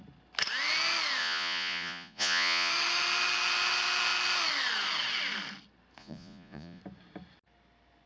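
Milwaukee Magnum 5370-1 corded hammer drill running in reverse in its high range. A short trigger pull, about half a second in, makes the motor whine up and straight back down. A longer run of about three seconds follows: the whine rises to a steady pitch and then coasts down, and a few light clicks come after it.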